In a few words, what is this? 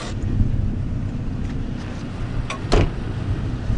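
keys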